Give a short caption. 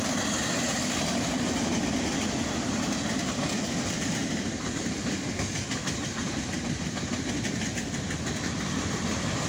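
Freight cars of a manifest freight train rolling past: the steady noise of steel wheels running on the rails, holding at an even level throughout.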